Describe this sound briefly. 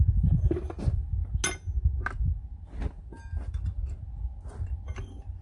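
Metal clinks and knocks of blacksmith's tongs, a rod and a cast-iron bench vise being handled.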